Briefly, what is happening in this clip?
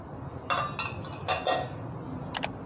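Pot of rasam simmering gently, a low steady bubbling hiss.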